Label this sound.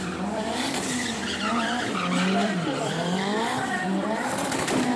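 drifting car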